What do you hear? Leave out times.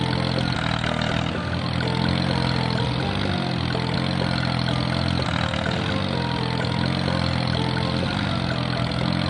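An engine idling steadily with a low, even hum, like a tractor at idle.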